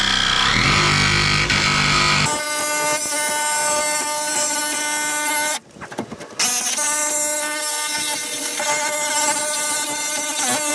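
Cordless jigsaw cutting through the sheet steel of a van's sliding door, a loud steady whine with the blade chattering in the metal. The saw stops for a moment about five and a half seconds in, then starts cutting again.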